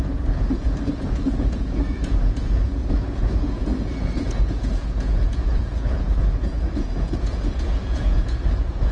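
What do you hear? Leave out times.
Freight train cars rolling past, a steady heavy rumble with wheels clacking over the rail joints.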